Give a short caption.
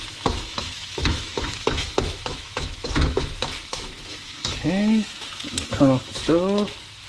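Fried rice sizzling in a nonstick frying pan on a gas burner while a slotted spatula stirs and scrapes it in many quick strokes.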